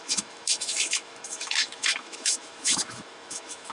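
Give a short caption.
A paper mailing envelope being handled and opened by hand.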